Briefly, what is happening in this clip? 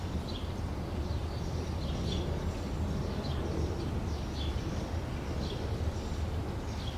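Outdoor ambience.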